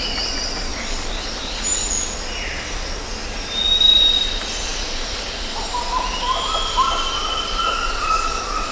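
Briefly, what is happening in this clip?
Rainforest birds and insects.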